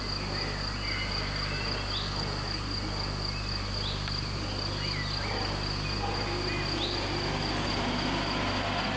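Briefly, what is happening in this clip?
Crickets chirping in a steady, evenly pulsing high trill over a low, steady hum.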